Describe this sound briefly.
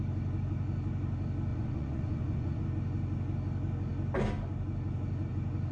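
An engine running steadily at an even idle.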